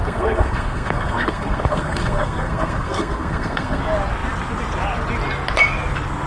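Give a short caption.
Players' voices calling and talking across an outdoor softball field, with a low rumble of wind on the microphone.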